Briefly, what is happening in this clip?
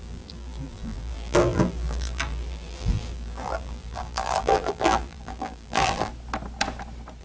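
Sharp plastic clicks and knocks from handling a food processor's bowl and lid while it is fitted together, mixed with soft wet sounds of jarred red peppers going into the bowl.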